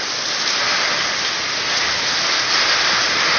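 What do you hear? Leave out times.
Heavy squall-line downpour.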